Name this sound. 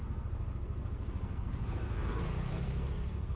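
motorcycle engine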